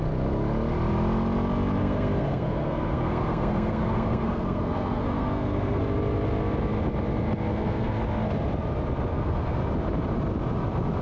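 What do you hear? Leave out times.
Honda Foreman ATV's single-cylinder four-stroke engine pulling away.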